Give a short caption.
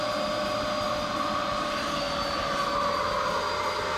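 A vacuum cleaner running steadily with a high motor whine. The pitch of its rushing air wavers now and then as the nozzle is worked over a surface.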